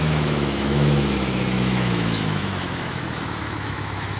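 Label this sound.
engine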